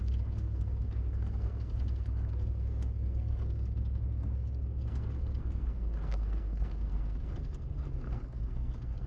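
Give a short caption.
Vehicle engine and drivetrain droning low inside the cab while driving a rough dirt track, the pitch stepping down and up a few times with changes of speed. Frequent short knocks and rattles from the bumpy ground come through.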